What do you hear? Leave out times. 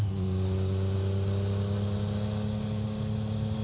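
Inline three-cylinder engine of a 2017 Triumph Street Triple 765R, heard through its SC Project SC1-R titanium exhaust while riding at part throttle. The revs rise and fall with a few gear changes.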